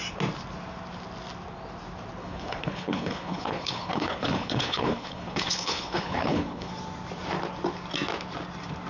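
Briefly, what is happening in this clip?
Irregular knocks and clatters of an upturned steel bucket being handled on a plywood board as the crucible and aircrete furnace lining slide out of it, with crumbs falling. A faint steady low hum runs underneath.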